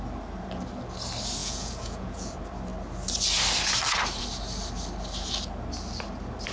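Sheets of paper being turned over and handled: a soft rustle, then a louder rustle about three and a half seconds in and a couple of light ticks, over a steady low hum.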